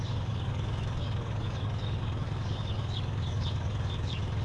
Ta'Zuta quarry, Dingli, Siġġiewi, Malta - quarry ambience
Ta'Zuta quarry, operates a ready mixed concrete batching plant and a hot asphalt batching plant, ambience from above
(SD702, AT BP4025)
Ħad-Dingli, Malta, 6 April 2017